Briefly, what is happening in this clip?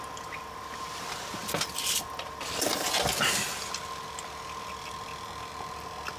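Scattered clicks and rustling from fishing gear being handled over the ice hole.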